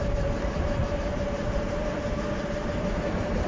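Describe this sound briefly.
Bicycle rolling along with a steady, high squeal from its brakes, which the rider suspects comes from a leaf stuck in them, over a low rumble of tyres and wind on the microphone.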